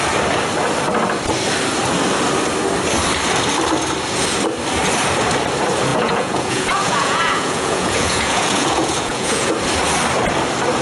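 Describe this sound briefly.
Automatic chocolate snack-pack filling and packing machine running: a loud, steady, dense mechanical noise of factory machinery.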